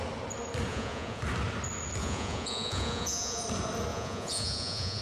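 A basketball dribbled on a wooden gym floor during play, echoing in a large hall. High, short squeaks come and go over it.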